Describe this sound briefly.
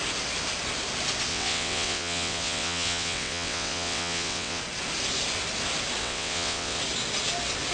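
Imatec ITG through-feed surface grinder running in production, a steady broad rushing hiss of the grinding wheels working the parts.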